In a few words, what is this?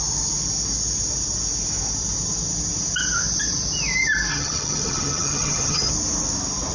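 monkey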